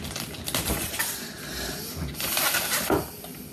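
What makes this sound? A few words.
packaging handling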